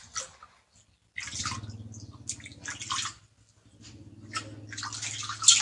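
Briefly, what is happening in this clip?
Water splashing and dripping in a metal basin as a hand scoops it over a baby monkey being bathed. It comes as a string of short, faint splashes at irregular intervals.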